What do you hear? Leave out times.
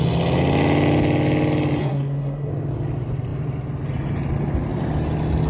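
Ford Shelby GT500's V8 running while driving: a steady engine drone with several rises in revs as it accelerates.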